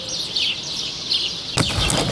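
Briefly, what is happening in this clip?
Summer countryside ambience: a steady high chorus of cicadas with birds chirping.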